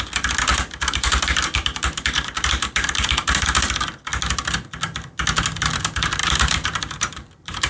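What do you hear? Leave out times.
Typing on an Akko Neon 3061 60% mechanical keyboard with Gateron Orange tactile switches in a plastic case: runs of rapid key clicks and clacks broken by brief pauses.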